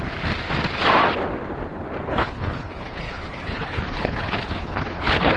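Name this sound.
wind noise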